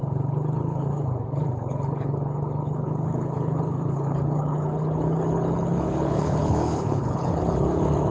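Motorcycle engine running at a steady road speed, with a brief dip in pitch about one and a half seconds in, over rushing wind and road noise.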